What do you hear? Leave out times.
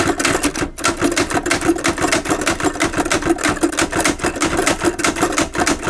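Vintage manual typewriter being typed on: a few scattered keystrokes.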